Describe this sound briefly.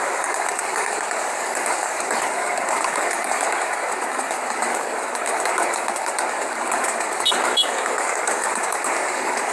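1-inch-scale ride-on miniature train rolling along its track.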